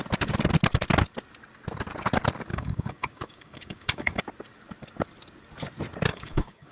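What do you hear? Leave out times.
Scattered clicks, snaps and knocks of plastic interior trim and seat parts being handled and fitted in a car.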